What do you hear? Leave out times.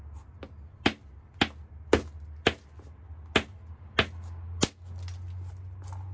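Hammerstone tapping along the edge of a hornstone biface.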